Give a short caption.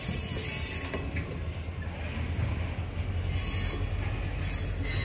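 Phosphate hopper wagons of a freight train rolling past at close range: a steady heavy rumble with high, steady wheel squeal and a slowly rising whine.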